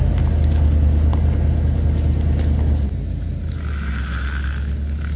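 1990 Suburban's engine idling steadily, heard from close behind the truck. The engine becomes a little quieter about three seconds in, and a thin steady high tone comes in about four seconds in.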